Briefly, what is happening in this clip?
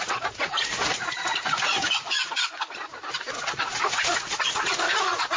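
A crowded flock of wild-chicken roosters in a bamboo coop clucking and squawking over one another, agitated as a hand reaches in to catch them, with a crow now and then.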